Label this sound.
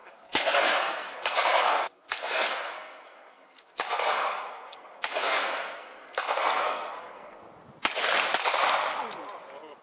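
handgun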